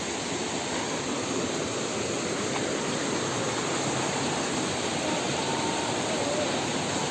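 Waterfall's steady rush of falling water, even and unbroken.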